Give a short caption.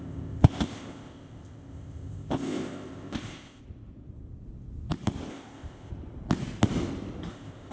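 Consumer firework cake firing aerial shells that burst overhead.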